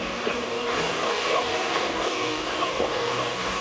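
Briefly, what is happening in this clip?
Polao masala of fried onion, whole spices and ginger-garlic paste sizzling in oil and a little water in a pot, stirred with a wooden spatula. A few sharp knocks of the spatula against the pot.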